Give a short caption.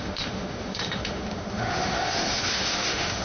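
Sliced garlic sizzling in hot olive oil in a stainless steel skillet, with a few light clicks of metal utensils against the pan.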